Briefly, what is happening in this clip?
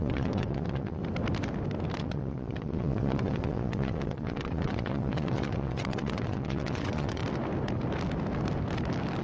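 Wind blowing hard across the microphone: a steady low rumble with frequent crackles.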